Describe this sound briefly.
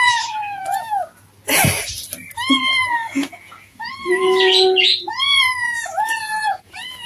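Several kittens meowing over and over with high, arching cries, the hungry calls of kittens wanting food.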